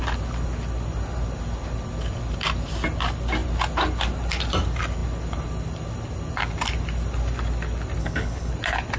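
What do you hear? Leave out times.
Hands opening a cardboard-and-plastic blister pack and handling a small metal cutoff-wheel mandrel and thin cutoff wheels on a steel workbench: scattered clicks, taps and light rattles, over a steady low hum.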